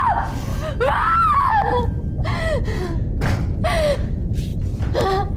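A high-pitched voice giving a series of short, breathy cries, each rising then falling in pitch, about five in all, the first two loudest.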